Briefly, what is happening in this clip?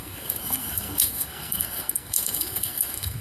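Sticky slime squeezed and pulled apart between fingers, making faint, irregular little clicks and snaps as it sticks and releases.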